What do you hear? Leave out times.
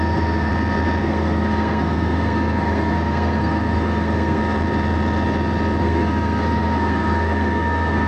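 Eurocopter AS332 Super Puma twin-turbine helicopter in flight, heard inside the cabin: a loud, steady low drone with several constant high whining tones over it.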